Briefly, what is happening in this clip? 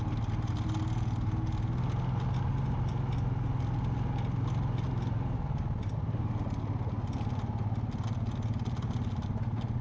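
ATV engine running at a fairly steady pitch, with scattered clicks and knocks over it.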